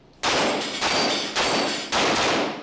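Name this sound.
pistol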